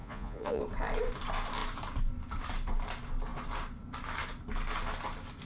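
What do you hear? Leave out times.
A sealed trading-card hobby box being opened and unpacked by hand: plastic wrap and foil pack wrappers crinkling and tearing, cardboard rustling, with irregular light clicks and taps as packs are handled. The crinkling comes in bursts.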